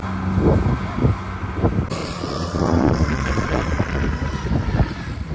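Engines of tracked rice-harvest machinery, a combine harvester and a crawler carrier loaded with rice bags, running with a steady low hum and scattered clanks.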